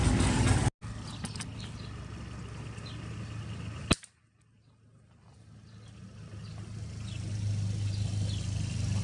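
A single sharp gunshot about four seconds in, fired at a dove. Before it a motor tricycle's engine runs and breaks off; after it a low engine rumble grows steadily louder as a motor tricycle approaches.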